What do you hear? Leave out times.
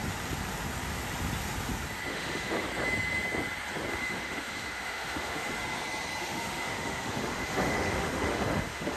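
Case IH 8250 combine harvesters running while cutting wheat.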